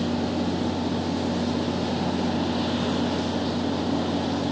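Steady rushing of floodwater across a submerged road, with a steady low hum underneath.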